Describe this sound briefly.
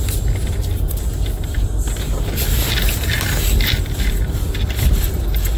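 Car rolling slowly over a rutted dirt road, heard inside the cabin.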